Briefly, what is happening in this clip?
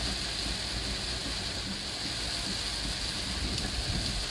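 Heavy rain pouring onto a moving vehicle's windshield and body, heard from inside the cab as a steady hiss over a low rumble from the vehicle on the wet road.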